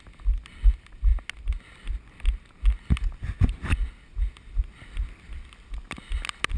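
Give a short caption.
Running footfalls.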